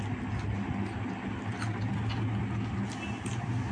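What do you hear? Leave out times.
A steady low hum, with scattered light clicks and taps.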